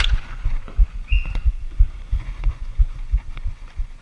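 Muffled, irregular low thumps and knocks from a body-worn GoPro in its housing as the wearer moves, with a few sharp clicks and a brief high squeak about one and a half seconds in.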